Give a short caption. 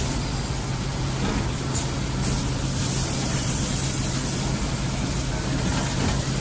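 Production-line machinery running steadily, a constant low hum under an even machine noise, with a few short hisses.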